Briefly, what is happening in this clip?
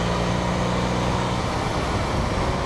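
BMW GS adventure motorcycle's twin-cylinder engine running at road speed, with heavy wind rush over a camera mounted on the bike.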